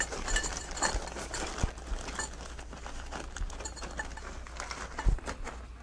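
Rummaging in a backpack: fabric rustling and handling noise with small hard parts clinking and knocking, the sharpest knock about five seconds in.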